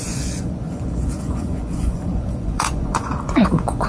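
Yarn being drawn through crocheted fabric with a tapestry needle, a soft rustle just after the start, then two light clicks about two and a half seconds in. Near the end comes a brief sound falling in pitch, the loudest moment.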